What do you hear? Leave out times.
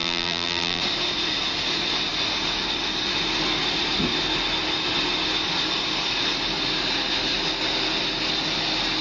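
Table band sawmill running and ripping lengthwise through a log, its vertical blade cutting the wood; a steady, even sound with a constant high tone.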